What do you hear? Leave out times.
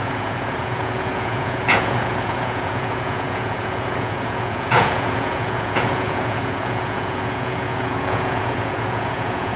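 Komatsu PC120-5 hydraulic excavator running steadily, its engine giving a hum with a held tone. About five sharp knocks.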